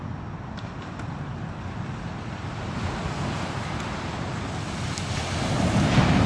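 Surf washing onto a sandy beach, with wind on the microphone; a wave breaks and rushes up the shore near the end, the loudest moment.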